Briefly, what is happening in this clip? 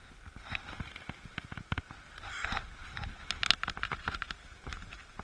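Shallow stream running and babbling over stones.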